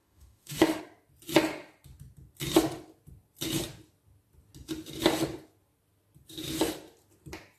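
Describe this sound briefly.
Onion being cut with a large kitchen knife on a wooden cutting board.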